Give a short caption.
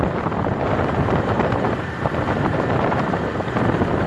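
Loud, gusting wind noise on the microphone of a moving motorcycle, with the motorcycle's engine running underneath.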